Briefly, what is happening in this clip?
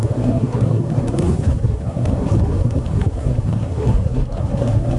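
Renault Sandero on the move: steady road and tyre noise with a droning hum, which the owner puts down to a worn wheel hub bearing.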